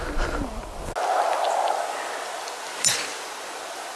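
A golf club striking a ball off the tee: one sharp click about three seconds in, with a brief ring after it.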